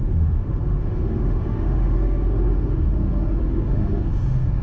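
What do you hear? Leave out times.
Audi RS 4 Avant's biturbo V6 under hard acceleration on a track, rising in pitch and dropping back at each upshift.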